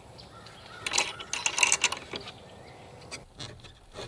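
Small metal screen door hook-and-eye latch clicking and rattling as it is handled against a wooden shutter, with a cluster of clicks and scrapes about a second to two seconds in and a few more clicks near the end.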